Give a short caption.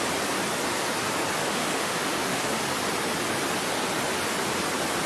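Shallow mountain stream rushing steadily over rocks and stony riffles.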